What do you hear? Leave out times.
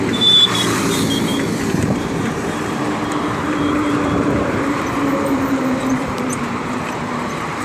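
Highway traffic.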